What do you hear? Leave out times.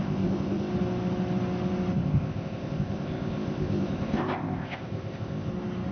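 Hyundai R300LC-9A excavator's engine and hydraulics running steadily as the Daedong pile driver attachment is positioned and clamped onto a steel sheet pile: a constant hum at several fixed pitches, with a few short knocks of steel on steel.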